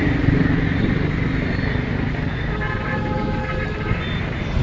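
City street traffic, mostly motorbike engines running, as a steady noise. A faint pitched sound comes in briefly about three seconds in.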